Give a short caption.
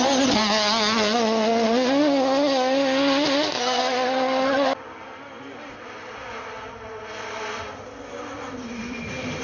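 Toyota Starlet rally car's engine revving hard at high rpm.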